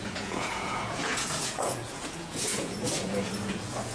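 Lecture-hall room noise: a few short squeaks and knocks, the sharpest about two seconds in, over a low steady hum.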